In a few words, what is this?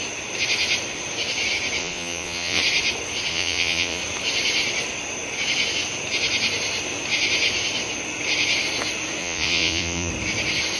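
insects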